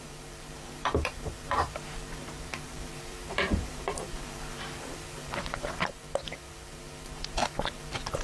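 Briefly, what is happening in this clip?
Close-miked eating: biting and chewing soft bread over a heavy low rumble.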